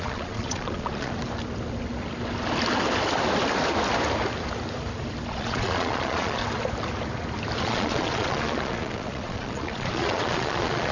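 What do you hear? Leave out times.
Ocean waves breaking on a shore.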